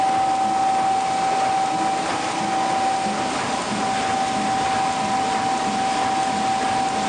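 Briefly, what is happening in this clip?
Tymi Ustar-102 UV spot coating machine running: steady machine noise with a constant whine held throughout.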